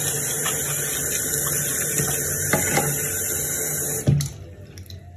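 Bathroom sink tap running, its stream splashing into the basin, with a few faint knocks; about four seconds in the tap is shut off with a short knock and the water stops.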